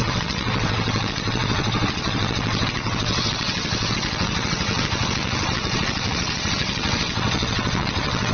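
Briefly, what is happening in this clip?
Engine-driven homemade circular saw bench running steadily while its large blade rips waru (sea hibiscus) wood into boards, engine running under the hiss of the blade in the wood.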